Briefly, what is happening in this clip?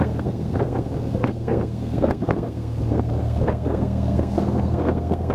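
MGA roadster's four-cylinder engine running steadily as the open car drives along, heard from inside the cockpit. Wind buffets the microphone in short gusts through most of the drive.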